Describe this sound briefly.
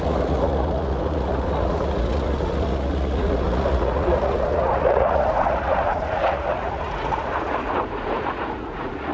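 F-16 Fighting Falcon's jet engine as the fighter flies a display pass: a loud rushing rumble that swells and fades.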